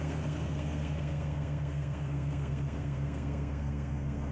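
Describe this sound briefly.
Mitsubishi Fuso bus's 6D16 six-cylinder diesel engine running steadily as the bus drives along, heard from inside the cabin near the driver.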